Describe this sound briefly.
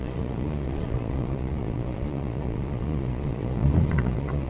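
Storm wind and surf heard from inside a parked car: a steady low rumble.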